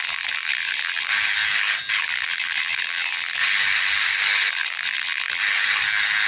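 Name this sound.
electrical device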